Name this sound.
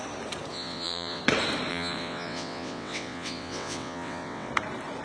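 table tennis ball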